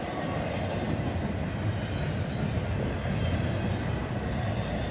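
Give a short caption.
Double-stack container well cars of a CN intermodal freight train rolling past with a steady wheel rumble. Shrill wheel flange squeal comes and goes as the cars take the curve.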